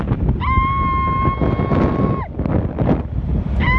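Wind buffeting the microphone over a constant low rumble of movement, broken by a long, high-pitched held call lasting about two seconds. The call slides up at its start and drops away at its end, and a second one begins near the end.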